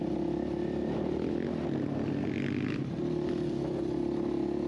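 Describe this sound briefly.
Quad bike engine running under changing throttle while riding off-road.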